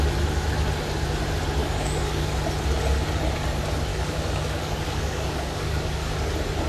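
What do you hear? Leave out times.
Steady low hum with an even rushing noise over it, from the aquarium's air pump and water circulation running continuously.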